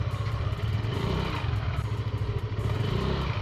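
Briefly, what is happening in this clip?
Yamaha Aerox scooter engine running with the rear wheel spinning.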